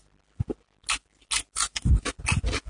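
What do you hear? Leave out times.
Close-miked eating by hand: fingers squishing and mixing rice and hilsa curry on a steel plate, with chewing. It comes as a dense, irregular run of short wet clicks and smacks.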